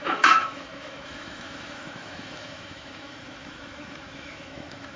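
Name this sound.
frying wok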